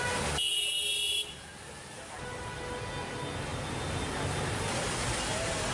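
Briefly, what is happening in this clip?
Traffic on a flooded street: motorbike and car engines driving through deep water with a steady rush of splashing.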